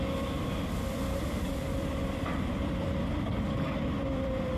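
SANY crawler excavator's diesel engine and hydraulics running steadily under load, with a faint steady whine, as its bucket digs into a stockpile of crushed stone.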